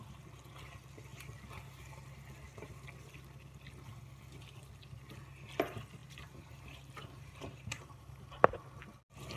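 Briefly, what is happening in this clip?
Wooden spatula stirring and scraping spinach and mushrooms in a non-stick pan over a soft sizzle as their water cooks off.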